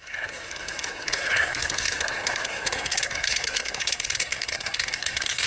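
Rat rod's exposed engine running as the car moves slowly, fading in at the start and getting louder about a second in, with a rapid rough chatter over a low rumble.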